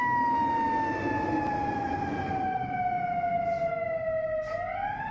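Fire engine siren in a slow wail: one long falling tone that turns and starts rising again near the end, with engine and road noise beneath.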